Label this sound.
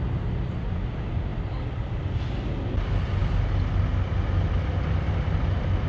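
truck engines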